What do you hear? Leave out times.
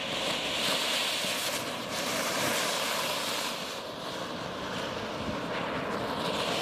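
Anar (flower pot) fountain fireworks, a large one with several small ones on top, burning together.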